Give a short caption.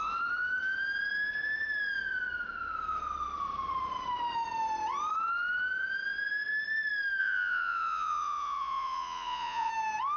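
Siren of a 2007 Mercedes-Benz Econic aerial ladder platform fire engine on an emergency turnout.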